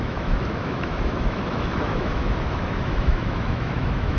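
Steady wind noise on the microphone over the wash of small surf against a rocky reef shoreline, with a deep rumble and no distinct events.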